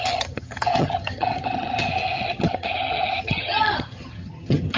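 A child's voice holding a long, steady, slightly wavering buzzing note for about four seconds, like a play alarm noise. It is broken by a few sharp knocks of cardboard being hit.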